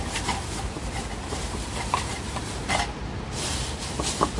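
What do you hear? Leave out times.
Dogs eating from a bowl: scattered clicks and clinks of food and teeth against the bowl.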